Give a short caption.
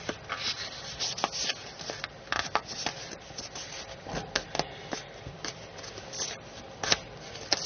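Sheet of origami paper being folded and creased by hand: a steady rustling and crinkling with many sharp crackles as the folds are pressed flat.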